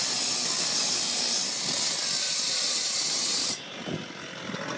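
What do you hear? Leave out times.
Petrol concrete cut-off saw revving up and cutting grooves about an inch and a half deep into a 3-inch-thick concrete cap, with a loud, steady grinding of blade on concrete.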